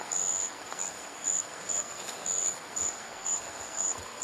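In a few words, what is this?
insect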